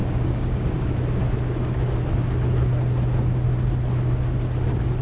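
Boat engine running at a steady speed, a constant low drone, with a wash of water and wind noise over it.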